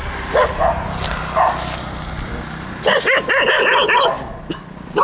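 A dog barking: single barks spaced under a second apart, then a quick run of barks about three seconds in, and one more bark near the end.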